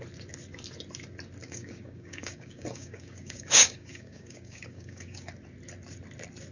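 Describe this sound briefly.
A dog licking and chewing the last scraps from its food bowl: scattered, irregular clicks and knocks.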